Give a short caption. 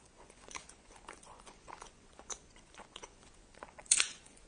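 Close-miked chewing of a wet paste of edible clay with sandy clay mixed in.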